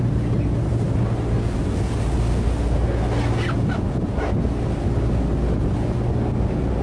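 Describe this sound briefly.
Patrol boat's engine running steadily under wind buffeting the microphone and water rushing past the hull at speed.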